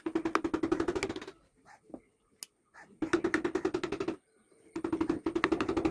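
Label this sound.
wood chisel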